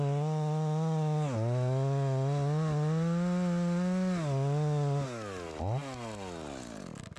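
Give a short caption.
Stihl chainsaw cutting through a thanni tree trunk at full throttle.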